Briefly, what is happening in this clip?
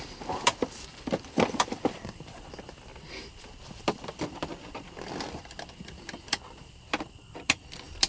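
Metal seat-belt buckles and strap hardware clicking and jangling as webbing straps are fastened to secure a rescue litter on a helicopter's rear bench seat.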